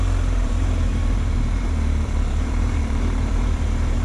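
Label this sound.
vehicle engine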